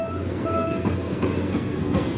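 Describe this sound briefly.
Philippine National Railways commuter train passing close by, its wheels clacking over the rail joints with a steady rumble.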